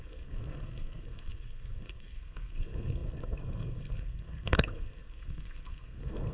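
Muffled underwater sound of a diver finning slowly at the surface: a low water rumble that swells and fades, with faint scattered ticks and one short sharp sound about four and a half seconds in.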